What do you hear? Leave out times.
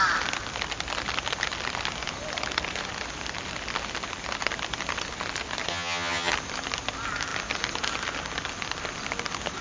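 Steady patter of rain.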